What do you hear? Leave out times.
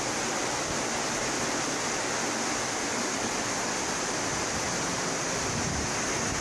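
Steady rushing and churning of a cruise ship's wake behind the stern, with gusts of wind buffeting the microphone now and then.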